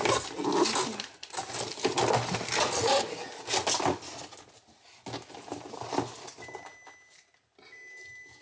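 Plastic food packaging crinkling and rustling as it is handled. From about six and a half seconds in, an appliance alarm sounds three long, steady beeps about a second apart, which comes from the refrigerator being left open.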